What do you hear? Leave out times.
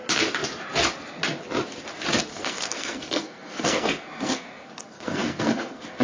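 Plastic-wrapped cardboard shipping box being handled and turned over.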